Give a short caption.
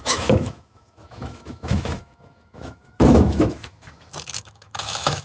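Packaging being handled as an exhaust silencer is unpacked: rustling, rubbing and tearing of wrapping and cardboard in irregular bursts.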